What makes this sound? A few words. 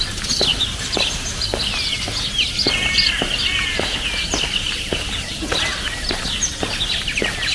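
footsteps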